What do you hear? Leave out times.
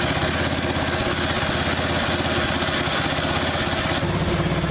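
Homemade band sawmill with its blade on two car wheels, running with a steady engine drone.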